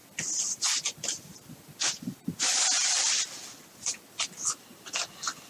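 Football trading cards being flipped and slid through the hands one by one: a run of light clicks and taps, with a longer papery swish about two and a half seconds in.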